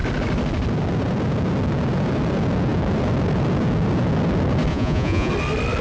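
Gorenoise (harsh noise) recording: a dense, unbroken wall of distorted noise at a steady level. About four and a half seconds in, whining tones rise in pitch over it.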